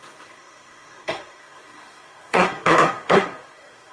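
A stirring stick rapped against the rim of a bucket of glaze slip: one light knock, then three sharp knocks in quick succession.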